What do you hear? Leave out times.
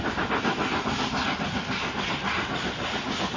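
Steam locomotive hauling a train up a grade, its exhaust beating fast and hard.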